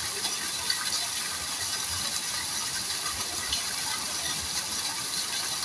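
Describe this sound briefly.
Steady water noise at a koi pond crowded with fish at the surface.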